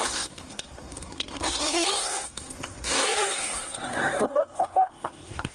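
Long double-sided zipper on a fabric mesh garage door screen being pulled open, rasping along its teeth in three long pulls.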